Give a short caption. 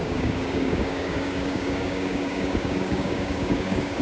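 Lasko Cool Colors box fan, model B20301, running steadily: an even rush of air with a low motor hum under it.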